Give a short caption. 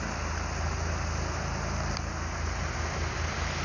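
Steady rushing of small waterfalls spilling over a rock ledge into a creek pool.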